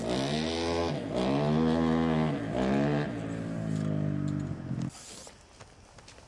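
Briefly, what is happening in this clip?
A motor vehicle's engine running, first at a steady pitch.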